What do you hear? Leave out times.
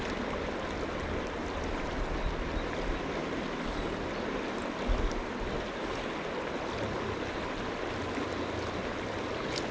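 River water flowing steadily as a constant rushing hiss.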